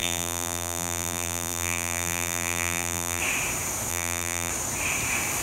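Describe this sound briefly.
Outdoor ambience: a steady high-pitched insect drone, with a bird calling in quick runs of repeated chirps several times and a softer chattering call in between.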